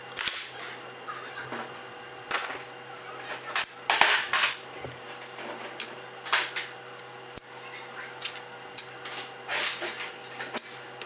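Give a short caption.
Irregular sharp metallic clicks and clinks of a wrench and small steel diesel injector parts being handled on a workbench, during the teardown of mechanical fuel injectors, over a steady low hum.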